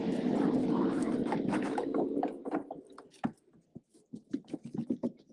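Scraping and crackling from hands working a clear plastic-framed panel against a motorhome's side wall, dense for about two and a half seconds, then a few scattered light clicks.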